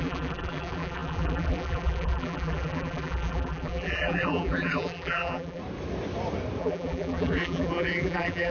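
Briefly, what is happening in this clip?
Shuttle riverboat under way: a steady low engine hum with wind on the microphone and water wash.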